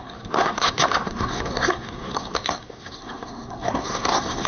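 Clear plastic shrink wrap being peeled off a cardboard miniature box, crinkling in irregular crackles that come thicker near the end.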